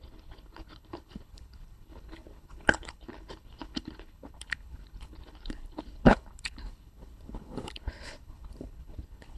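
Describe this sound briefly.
Close-miked chewing of a hand-fed mouthful of rice with petai beans and sambal: a steady run of wet mouth clicks.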